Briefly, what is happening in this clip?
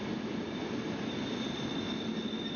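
ÖBB night-train passenger coaches rolling steadily past on the track, with a continuous rumble and thin high wheel squeals that drift in pitch.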